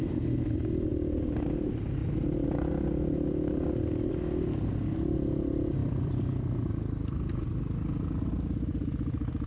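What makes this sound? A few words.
ATV engine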